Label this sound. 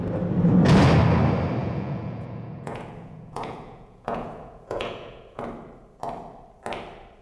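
sound effects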